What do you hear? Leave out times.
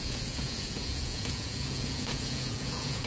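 Pressure cooker on a wood-burning stove hissing steadily as steam vents from its valve, a sign that it is up to pressure.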